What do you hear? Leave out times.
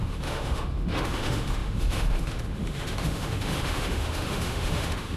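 Heavy rain drumming on a car's windscreen and body while the car drives at speed, with steady tyre and wind noise heard from inside the cabin.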